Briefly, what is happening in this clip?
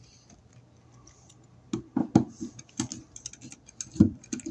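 Scattered small clicks, taps and scrapes of a hand screwdriver turning the screws of a wall outlet and knocking against its metal parts.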